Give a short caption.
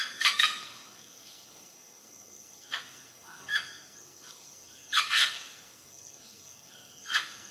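Parrot calling: about nine short, sharp calls, some single and some in quick runs of two or three.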